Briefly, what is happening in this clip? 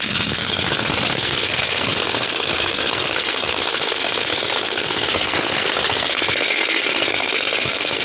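Compressed-air rock drill hammering continuously as it bores a blast hole into sandstone.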